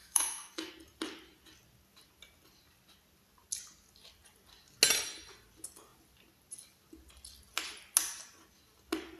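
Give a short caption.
Eating sounds: chewing of raw leunca (black nightshade) berries and rice.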